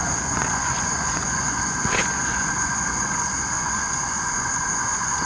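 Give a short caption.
Steady, unbroken chorus of night insects trilling at several pitches at once.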